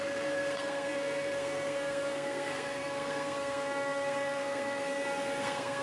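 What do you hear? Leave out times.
Single-screw plastic pelletizing line (extruder and strand pelletizer) running steadily while processing polycarbonate, a constant machine hum with a pitched whine, with a few faint ticks.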